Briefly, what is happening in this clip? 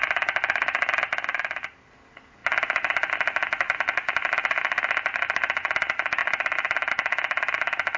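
Single-fibre EMG loudspeaker audio from the left extensor digitorum communis.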